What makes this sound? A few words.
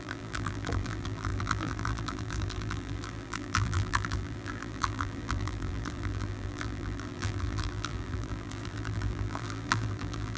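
laptop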